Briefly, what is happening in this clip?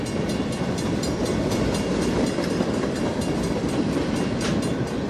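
A train of centerbeam freight cars rolling past, its wheels making a steady rumble on the rails.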